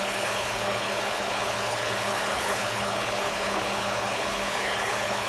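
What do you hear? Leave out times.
Loud humming devices in a soldering room: a steady low hum under an even fan-like hiss.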